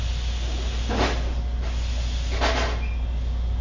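Paper pattern strips rustling and sliding on paper in two short bursts as they are shifted by hand, over a steady low hum.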